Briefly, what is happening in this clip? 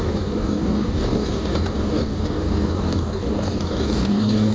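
Engine and road noise inside a car cabin at highway speed: a steady engine drone whose pitch steps up and down a few times, over an even hiss of tyres on a wet road.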